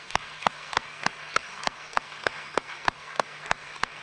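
Audience applauding, with one person's loud, close claps at a steady beat of about three a second over the crowd's clapping.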